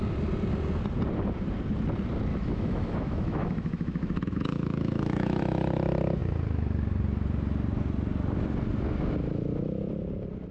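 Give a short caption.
Motorcycle engine running under way, mixed with wind noise, its pitch rising and falling with the throttle.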